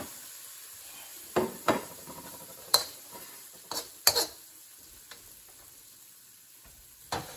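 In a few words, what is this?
wok stirring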